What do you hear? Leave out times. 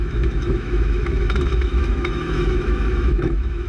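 BMW E36 328is straight-six engine heard from inside the cabin at racing pace, its note falling and rising as the car brakes and accelerates through corners. Over it runs a constant heavy low rumble of road and wet-tyre noise.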